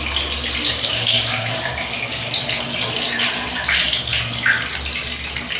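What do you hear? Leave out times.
Water running into a plastic water tank: a steady splashing with small crackling bubbles and a low hum underneath.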